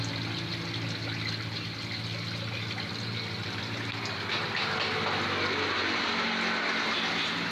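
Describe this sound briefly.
Water pouring steadily from a pipe into a tarpaulin fish pond and splashing on the surface, over a low steady hum whose pitch shifts a few times.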